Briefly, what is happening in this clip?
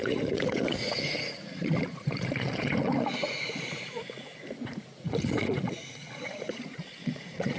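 Scuba regulator breathing heard through an underwater camera.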